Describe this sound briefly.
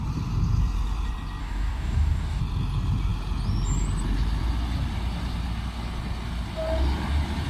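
Cat 120K motor grader's diesel engine running under load.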